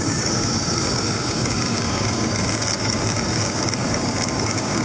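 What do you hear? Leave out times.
Cabin noise inside a Boeing 737-800: the CFM56 jet engines running with a steady rushing roar.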